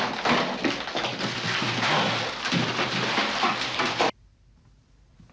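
Packets, boxes and groceries being flung off pantry shelves: a loud, dense rattling clatter of packaging and spilling contents. It cuts off abruptly about four seconds in, leaving faint room tone.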